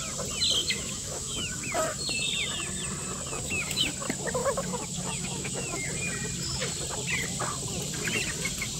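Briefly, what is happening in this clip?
A flock of free-range chickens clucking continually in many short calls.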